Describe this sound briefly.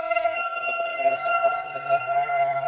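Federal Signal Thunderbolt 1000B outdoor warning siren sounding a steady alert tone as its horn rotates.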